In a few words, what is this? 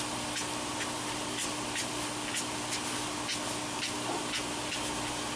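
marker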